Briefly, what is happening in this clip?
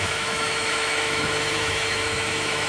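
Truck-mounted hydraulic crane at work.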